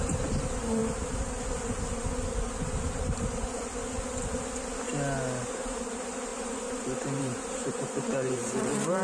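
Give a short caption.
Honeybees buzzing in a steady hum around an open hive, with single bees flying close past and their pitch sliding up and down. Scattered wooden knocks as hive frames are handled.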